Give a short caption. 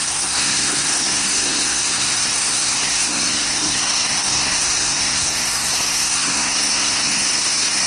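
Laser cutting machine running while it cuts foam board: a loud, steady hiss of air blowing through the cutting head's nozzle, with a faint whine from the head's drive motors rising and falling in pitch as the head moves.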